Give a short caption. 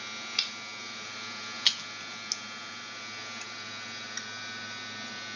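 Kitchen handling sounds from an aluminium cooking pot: scattered knocks and clinks against the pot over a steady electrical hum.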